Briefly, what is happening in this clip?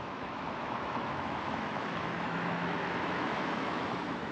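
City street traffic: cars passing steadily.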